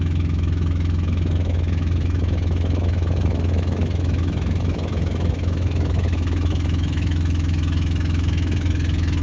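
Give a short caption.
Outrigger boat engines: one runs loud and steady.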